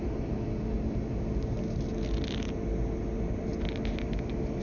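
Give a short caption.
Car cabin noise while driving.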